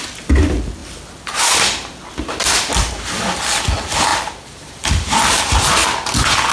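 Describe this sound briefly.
Cloth rubbing over plastic fridge shelf liners on a stone worktop in repeated wiping strokes, with a couple of light knocks as the mats are handled.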